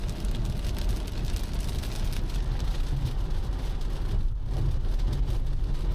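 Road noise inside a Tesla electric car driving on a wet highway in heavy rain: tyres hissing on the wet pavement over a steady deep rumble. The noise drops briefly about four seconds in.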